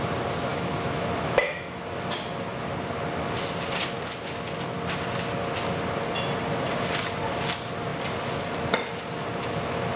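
A metal knife knocking and clinking against a granite counter as it works parmesan shortbread dough on parchment paper: about eight scattered sharp taps, a few with a short metallic ring. Underneath is the steady hum of kitchen ventilation.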